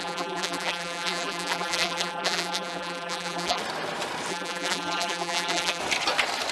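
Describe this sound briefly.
Tractor engine running steadily, driving a vertical-roller sugarcane mill.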